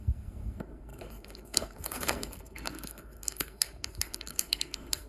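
Plastic chocolate-snack wrappers crinkling and crackling in the hands as a chocolate wafer is unwrapped, a run of irregular sharp crackles starting about half a second in.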